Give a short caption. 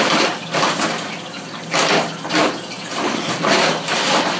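Brown paper bag crinkling and rustling in irregular clusters of sharp crackles as a serval paws and noses into it after a tennis ball.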